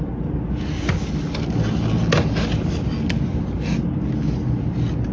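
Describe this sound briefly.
A paperboard cupcake box being folded shut by hand.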